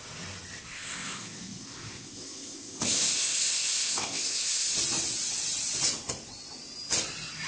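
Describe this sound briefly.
Automated wiring-harness production machinery at work: repeated sharp clicks and short hisses of pneumatic valves and cylinders, over a faint hum of robot-arm motors.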